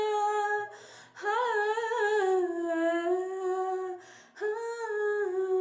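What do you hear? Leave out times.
A woman's solo voice singing unaccompanied in three long, wavering held phrases with short breaks between them, the last phrase stepping down in pitch.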